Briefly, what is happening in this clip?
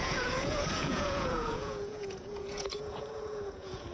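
Electric motor and gearbox of a Traxxas TRX-4 Defender RC crawler whining as it drives over rough ground.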